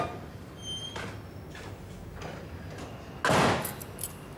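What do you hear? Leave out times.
Keys rattling and turning in an apartment door lock and the door opening, with sharp clicks and knocks.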